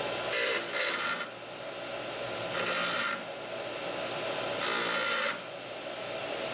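Bench grinder running steadily, with a small piece of metal pressed against the wheel three times in short grinding bursts, each under a second.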